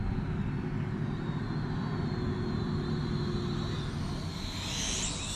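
FLYMAX 2 toy quadcopter's small motors whining in flight, a thin high steady tone over a low background rumble. About five seconds in the whine grows louder and its pitch swings up and down quickly as the drone is steered back in.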